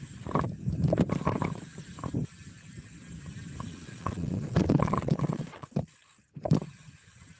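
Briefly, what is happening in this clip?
Steel hardtail mountain bike (Chromag Rootdown) rolling fast down a dirt singletrack: tyres crunching over dirt and roots, with the chain and bike rattling and clicking over bumps and wind rushing over the camera microphone.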